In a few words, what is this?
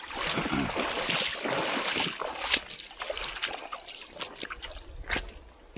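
water splashing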